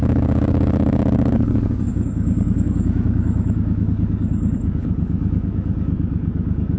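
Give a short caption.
Triumph Scrambler 1200 XC's 1200 cc parallel-twin engine heard from the rider's seat at low speed in traffic. It picks up in four short throttle openings, each rising and dropping back.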